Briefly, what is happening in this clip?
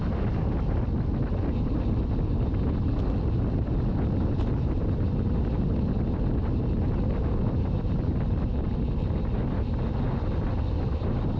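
Steady, loud wind rushing over the microphone of a camera riding on a road bike at descending speed.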